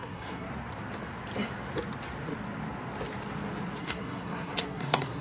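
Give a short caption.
Scattered clicks, knocks and handling noise as gloved hands work a plastic electrical connector on an engine's cam cover to get it to clip in, over a steady background noise.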